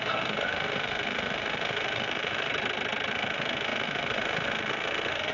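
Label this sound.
diesel engine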